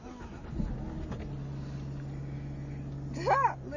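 Car engine running, heard from inside the cabin as a steady low hum that settles onto an even low tone about one and a half seconds in.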